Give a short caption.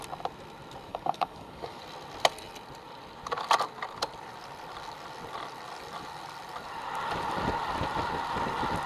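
Road bicycle riding on asphalt, heard from a camera mounted on the bike.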